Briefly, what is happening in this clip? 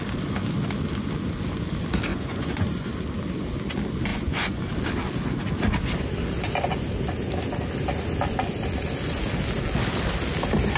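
Tortilla-wrapped burritos sizzling in a nonstick frying pan on a canister camp stove, a steady frying hiss that grows stronger as the pan heats.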